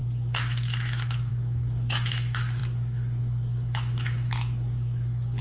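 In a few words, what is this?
candy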